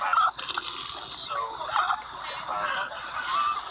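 A man's high-pitched, uncontrollable laughter: wavering squeals broken by gasps.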